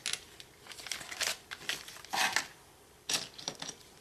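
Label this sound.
plastic bag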